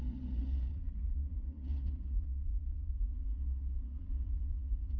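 1995 BMW E36 M3's straight-six heard at the exhaust tips, with the cat and resonator deleted and the insulation taken out of the stock muffler. The revs drop back in the first second, then the engine settles into a steady, loud idle.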